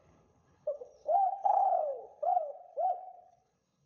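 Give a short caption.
Spotted dove cooing: five loud phrases of four or five quick, rounded coo notes each.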